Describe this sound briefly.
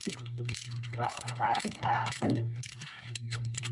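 Ratchet wrench clicking in irregular runs, with metal tool knocks, as a bolt near the engine's thermostat housing is worked.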